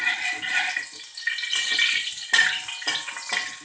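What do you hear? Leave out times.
Slotted metal spatula scraping and tapping against an aluminium wok as rempah tumis spices are stirred in a little hot oil.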